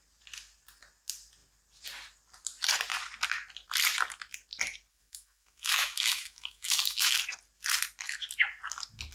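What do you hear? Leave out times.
Clear plastic piping bag crinkling and crackling in irregular bursts as it is squeezed, pressing clear slime out into a tray.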